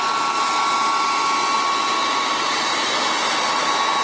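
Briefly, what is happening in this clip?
JetCat microturbine powering a large radio-controlled CH-53 Super Stallion helicopter model in a low hover, running steadily with a high whine over a broad rushing noise.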